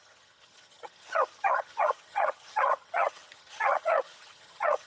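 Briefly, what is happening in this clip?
Two young beagle hounds giving tongue as they run a marsh rabbit's scent line.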